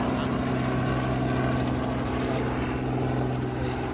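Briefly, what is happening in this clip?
Light helicopter flying overhead, a steady hum of rotor and engine that fades slightly as it moves away.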